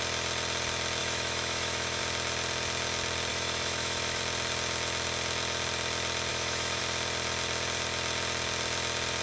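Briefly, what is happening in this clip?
Piston-compressor nebulizer running steadily: an unchanging, close-miked electric motor buzz with no breaks or changes in pitch.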